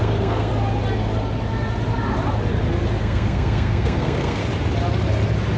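A steady low engine rumble, with indistinct voices of people around it.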